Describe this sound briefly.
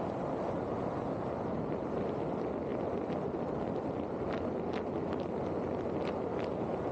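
A vehicle driving along: steady, unchanging road and wind noise.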